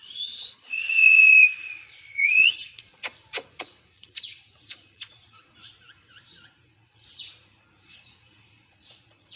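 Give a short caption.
Rose-ringed parakeet calling: loud shrill screeches and whistles that glide in pitch, among many sharp clicks and chirps.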